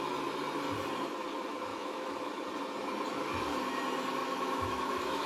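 Tamiya Mercedes-Benz Actros radio-controlled truck running as it drives across the floor: a steady whir that rises in pitch about three seconds in.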